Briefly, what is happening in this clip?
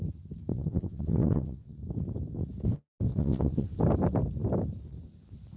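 Handling noise from a phone's microphone: fingers rubbing and bumping the phone, loud and low.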